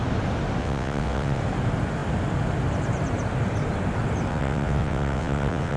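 Steady rushing noise of river water spilling over a low weir, with wind on the microphone.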